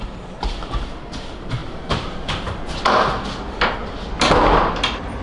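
A run of knocks and thuds, irregularly spaced, with two loud bangs that ring on in the room about three seconds and four and a half seconds in.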